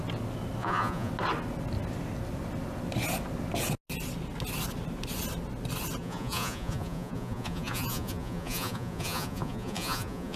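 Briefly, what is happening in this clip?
Julienne peeler shredding green papaya and carrot over a wooden cutting board, in repeated scraping strokes.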